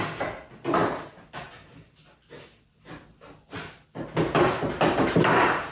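Wooden boards being handled and shifted on a workbench: a series of knocks and scrapes, the loudest a little past four and a half seconds in.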